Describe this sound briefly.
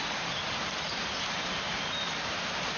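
Steady background rumble and hiss, like distant road traffic.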